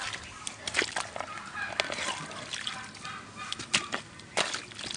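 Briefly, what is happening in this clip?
Metal hoe blade chopping and scooping in a water-filled mud hole.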